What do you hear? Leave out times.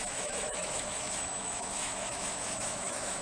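Cloth duster rubbing across a chalkboard, wiping off chalk writing in a steady run of strokes.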